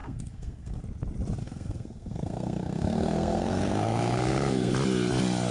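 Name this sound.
dirt bike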